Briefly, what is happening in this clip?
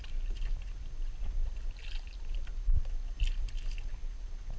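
Water sloshing against the side of a small boat over a low wind rumble.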